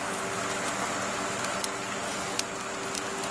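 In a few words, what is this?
tongs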